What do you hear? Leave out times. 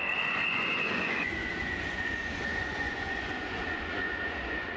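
High-speed electric trains passing close by: a loud rush of wheels and air with a high steady whine.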